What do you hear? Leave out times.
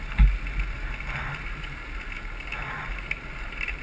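Mountain bike rolling fast downhill, heard from a helmet camera: tyre rumble and wind noise, with a few sharp clicks and knocks from the bike.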